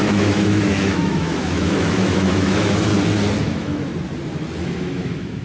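Outlaw kart engines running on an indoor dirt track in a steady drone, easing off somewhat about three and a half seconds in.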